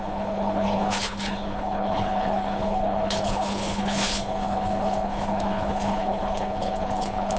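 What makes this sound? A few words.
metal guillotine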